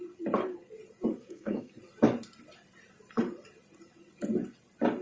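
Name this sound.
spatula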